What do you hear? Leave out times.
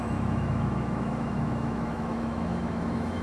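Steady city traffic hum with a low, even drone beneath it.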